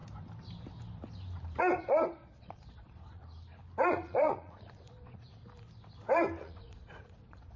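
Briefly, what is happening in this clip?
Doberman barking.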